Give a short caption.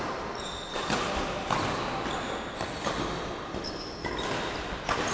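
Badminton rally.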